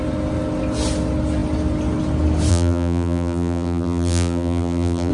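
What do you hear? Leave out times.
Aquarium filtration running: a submersible pump's steady hum under the continuous sound of water trickling and bubbling.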